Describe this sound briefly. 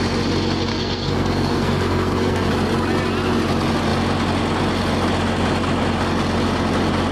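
Engine-driven chickpea thresher running steadily while chickpea plants are fed into it: a constant, loud mechanical drone.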